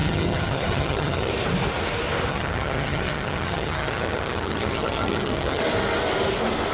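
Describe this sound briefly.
Heavy diesel road-construction machinery running steadily.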